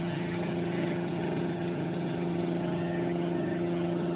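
Mega truck's engine running at a steady speed, a constant drone with no revving, while the truck sits stuck in the mud.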